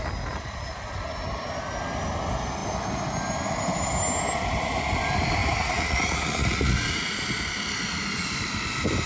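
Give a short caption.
Kingtech K-30TP model turboprop running on the ground in an RC plane, a steady turbine whine mixed with propeller noise.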